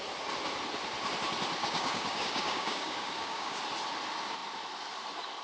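Multi-car electric passenger train passing along the line, its wheels running on the rails. It is loudest about two seconds in and fades away near the end.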